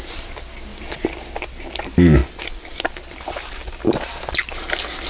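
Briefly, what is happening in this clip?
Close-miked chewing of a coney dog (hot dog in a soft bun with mustard).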